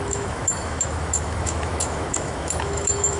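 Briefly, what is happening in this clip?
Metal collar tag jingling on a running puppy.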